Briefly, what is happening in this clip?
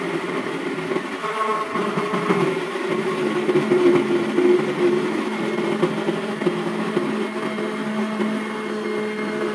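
Small 775 DC motor running a milling bit in a homemade table milling machine, grinding into a hand-fed sheet. A steady motor hum sits under a rough cutting noise that swells and eases as the sheet is pushed into the bit.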